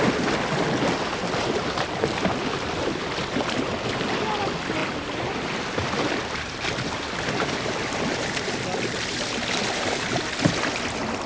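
A kayak paddle splashing through the water stroke after stroke as the paddler sprints, with water rushing along the hull.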